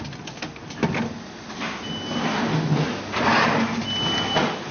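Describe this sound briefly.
Automatic seedling transplanter robot at work: its gantry gripper head shuttles back and forth.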